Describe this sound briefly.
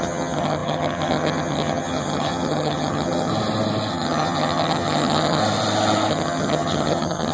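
Single-engine floatplane on its takeoff run, its engine and propeller droning steadily as it skims across the water toward the listener.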